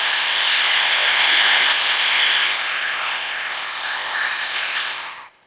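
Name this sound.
hedge trimmer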